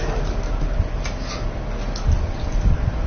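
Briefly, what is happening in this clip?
Hard homemade peanut brittle being bitten and chewed, giving a few sharp cracks and crunches spread through.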